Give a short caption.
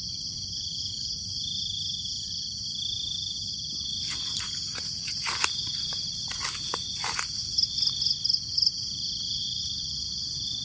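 Chorus of crickets and other insects.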